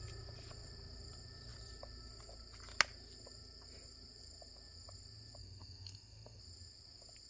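Steady, high-pitched insect drone, with small light clicks of a spoon in a plastic cup and one sharp click about two and a half seconds in.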